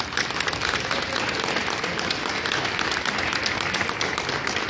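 Audience applauding: many people clapping at once, a dense patter of hand claps.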